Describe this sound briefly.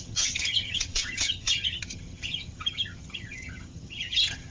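Plastic Beyblade Burst launchers and ripcord being handled.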